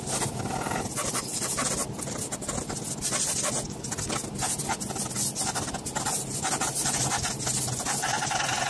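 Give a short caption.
Pen nib scratching across paper in quick, repeated line and hatching strokes, over a low steady hum.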